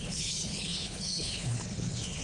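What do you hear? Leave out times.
Small birds chirping in the background.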